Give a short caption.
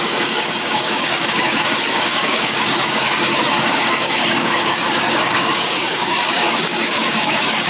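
Large sawmill band saw running and cutting through a bengkirai (Shorea laevis) hardwood beam, a steady, unbroken sawing noise with the machine's hum under it.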